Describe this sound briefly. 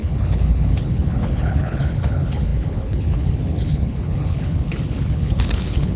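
Light clicks and crinkles of clear plastic grafting bags and tape being handled, over a steady low rumble and a thin, high, steady tone.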